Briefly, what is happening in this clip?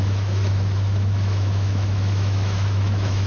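Nab 17 fishing boat's engine running steadily under way, a constant low drone, with wind buffeting the microphone and water rushing past the hull.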